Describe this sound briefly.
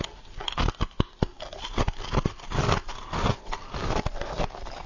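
A person biting and chewing mouthfuls of frozen ice, plain and matcha-flavoured, in a dense run of crisp crunches picked up close on a clip-on microphone.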